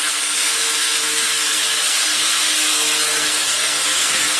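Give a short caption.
Angle grinder grinding the weld bead off the steel end of a hydraulic cylinder rod: a few knocks of handling.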